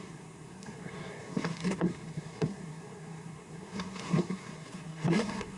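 Gear being handled in an open pickup truck bed: a series of knocks and rustles, about six in all, with the loudest knock about four and a half seconds in.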